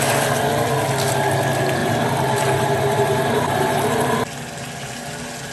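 Water gushing from a solar pump's outlet pipe and splashing over fish pieces in a clay bowl as they are rinsed by hand. About four and a half seconds in it turns quieter, as the stream falls straight into the tank.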